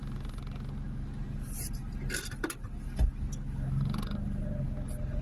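Car engine idling, a steady low hum heard inside the cabin. A few light knocks come about two and a half seconds in, and one louder thump follows just after three seconds.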